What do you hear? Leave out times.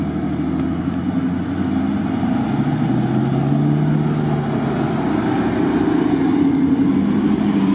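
Jeep Grand Cherokee WJ's engine pulling it through mud as it drives past close by, the engine note rising and falling with the throttle over tyre and mud noise.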